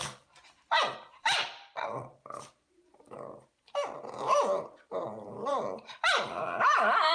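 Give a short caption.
A Shih Tzu 'talking'.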